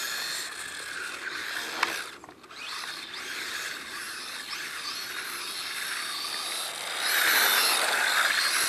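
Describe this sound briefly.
Electric motor and geared drivetrain of a 1/14-scale four-wheel-drive RC rally car whining as it drives on concrete, the pitch rising and falling with the throttle.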